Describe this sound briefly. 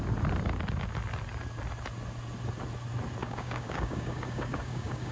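Suzuki outboard motor running steadily at cruising speed, a low, even hum, with wind noise on the microphone and water rushing past the hull.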